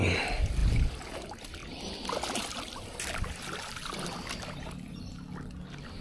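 Shallow harbour water lapping and splashing at the shoreline, with a few dull bumps about half a second in and scattered light clicks.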